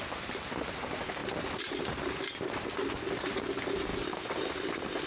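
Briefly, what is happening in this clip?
Heavy rain falling steadily, with the crackle and occasional sharp pops of a small wood fire burning in a pocket stove.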